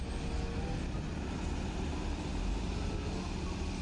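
Concrete mixer truck's diesel engine running as the truck pulls away, a steady, loud low rumble.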